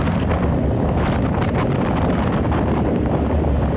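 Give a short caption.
Wind buffeting the microphone of a camera mounted on the outside of a moving Tesla, a steady heavy rushing roar mixed with road noise from the car driving.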